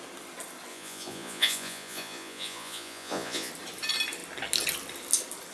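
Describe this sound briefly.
Wet eating sounds of two people eating rice and curry by hand: chewing and lip smacks, with fingers squishing rice on the plates. The sounds come as short, irregular clicks and squelches.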